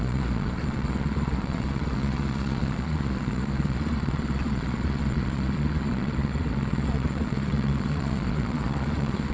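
Rotax two-stroke kart engine idling steadily while the kart sits stationary, heard close up from the onboard camera.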